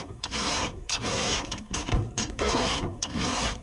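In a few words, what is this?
chainsaw file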